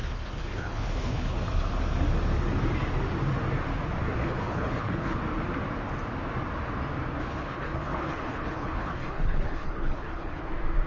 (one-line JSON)
{"title": "Perugia, Italy - italian television from a window", "date": "2014-05-23 12:50:00", "description": "italian television program about historical soccer. birds. traffic. ambience of the street.", "latitude": "43.11", "longitude": "12.39", "altitude": "443", "timezone": "Europe/Rome"}